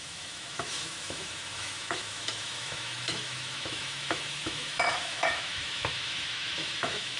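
Banana slices in coconut sugar and a little water sizzling in a non-stick frying pan, stirred with a wooden spatula that taps and scrapes the pan now and then, with two sharper knocks about two-thirds of the way through. The sizzle cuts off just before the end.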